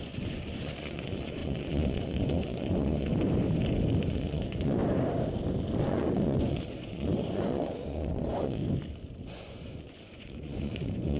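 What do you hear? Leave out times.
Mountain bike ridden fast on a dirt and gravel trail: wind rushing over the action camera's microphone in uneven swells.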